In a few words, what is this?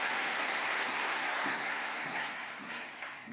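applause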